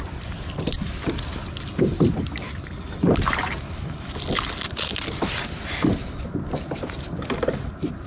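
Fishing gear being handled aboard a kayak: scattered knocks and rustles, with two sharp clicks about a second and three and a half seconds in, over a low steady rumble.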